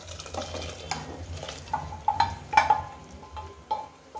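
A steel pan being scraped out with a wooden spatula and knocked against the rim of an aluminium pressure cooker as thick sambar masala is poured in: a string of irregular clinks, several with a short metallic ring.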